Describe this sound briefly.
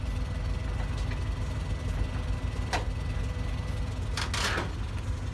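Ratchet chain binder being tightened on a flatbed load chain.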